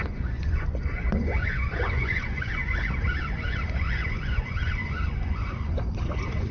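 Low wind rumble on the microphone, with a sharp click about a second in and a run of short, quickly repeated high chirps through the middle and again near the end.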